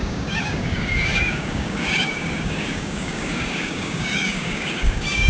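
A bird calling over and over in short arched notes, about one a second, over a low rumble.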